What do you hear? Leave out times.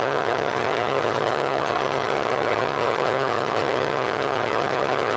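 Kearney & Trecker horizontal milling machine switched on and running steadily.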